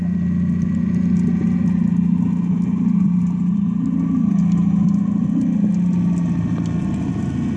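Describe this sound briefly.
A boat's engine and propeller heard underwater.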